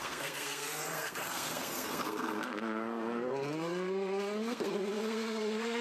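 Rally car at full throttle on a gravel stage. A rush of tyre and gravel noise gives way, about two and a half seconds in, to the engine note rising as the car accelerates, broken by two sharp cracks at the gear changes.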